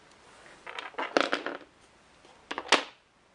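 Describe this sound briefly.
Plastic toy figures and a toy fence section being handled and knocked over, knocking and clattering on the floor in a few short bursts.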